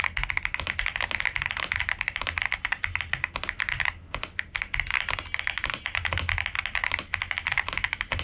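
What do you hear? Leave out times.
Fast, continuous typing on a Monka (Xinmeng) 3075 Pro V2 gasket-mounted mechanical keyboard, fitted with a polycarbonate plate, Monka Sea Salt switches and double-shot PBT Cherry-profile keycaps, with a few short pauses.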